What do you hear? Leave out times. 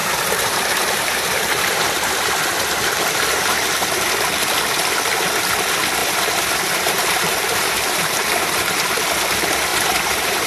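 Creek water rushing and splashing down a small cascade over rock ledges.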